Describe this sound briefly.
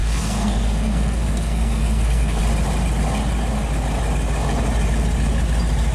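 Car engine idling steadily at an even, unchanging level.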